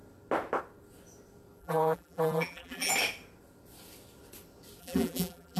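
Decorations being handled and put into a basket: scattered knocks and clinks, with a pair of short, identical tones about two seconds in.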